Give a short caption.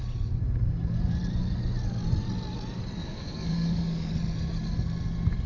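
Radio-controlled electric trucks driving on packed snow.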